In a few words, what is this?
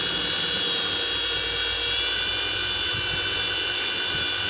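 toy helicopter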